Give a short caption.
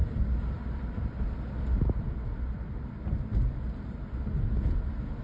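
Steady road and engine rumble of a car being driven, heard from inside the car.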